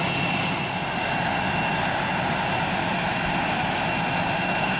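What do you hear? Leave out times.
Airbus A319 jet engines running under power close by: a steady rushing jet-blast noise with a high, steady whine over it.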